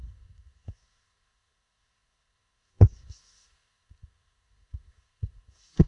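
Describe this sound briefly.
Irregular dull taps and knocks of fingertips on a phone's touchscreen while drawing, picked up by the phone's own microphone, some with a faint rubbing hiss of strokes across the glass. They come in small quick clusters.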